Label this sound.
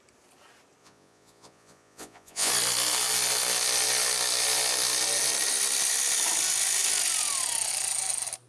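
power tool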